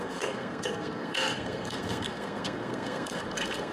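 Scattered metallic clicks and taps as the sheet-steel housing of a microwave oven magnetron is pulled apart by hand, the loudest about one and a half seconds in.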